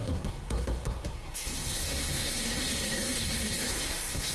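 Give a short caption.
A few sharp knocks and clatters.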